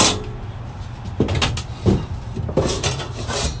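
Sheet-metal access panel of a gas furnace being worked loose and pulled off: a short burst from a cordless drill right at the start, then scattered scrapes and knocks of metal on metal.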